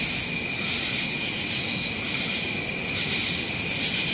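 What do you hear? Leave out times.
Steady chorus of crickets trilling.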